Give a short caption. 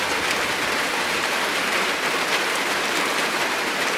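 Heavy rain falling steadily on a roof, an even rushing hiss with scattered sharper drop ticks.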